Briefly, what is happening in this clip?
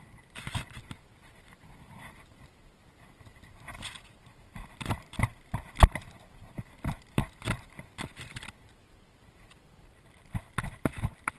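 Irregular taps and knocks on a kayak hull with small slaps of water against it, coming in clusters with quieter stretches between.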